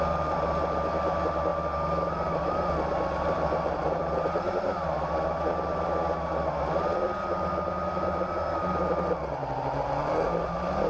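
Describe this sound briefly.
Blade 350 QX quadcopter's brushless motors and propellers whining steadily, close up, from a camera on the drone itself.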